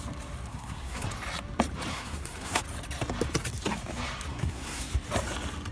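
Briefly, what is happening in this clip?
Cardboard shipping case being opened by hand, its flaps pulled back.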